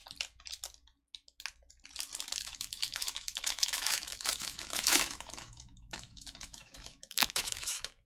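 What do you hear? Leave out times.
Trading-card box packaging being torn and crinkled open by hand, with scattered sharp clicks and taps of handling.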